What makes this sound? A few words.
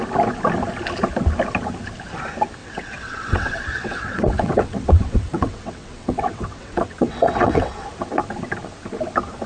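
fishing reel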